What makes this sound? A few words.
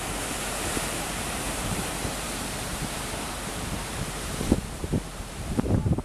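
wind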